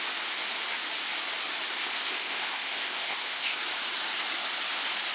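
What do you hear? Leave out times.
Steady rush of a small waterfall pouring over a rock ledge and splashing onto the rocks below, an even unbroken hiss.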